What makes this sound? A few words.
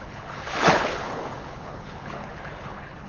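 sea waves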